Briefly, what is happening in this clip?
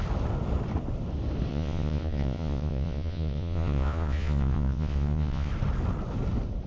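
Wind buffeting a GoPro Hero 7 microphone during a downhill ski run at about 20 km/h: a steady, heavy rumble, broken by irregular scraping hiss from the skis on groomed snow.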